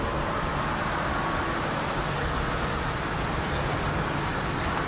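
Steady noise of a motor vehicle driving slowly on a wet road, engine and tyres running evenly.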